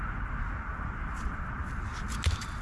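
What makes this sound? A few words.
hammer on rock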